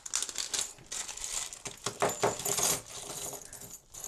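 Small metal earrings poured from a plastic bag onto a tabletop, clattering and clinking, with the loudest clatter about two seconds in. The plastic bag crinkles as it is handled.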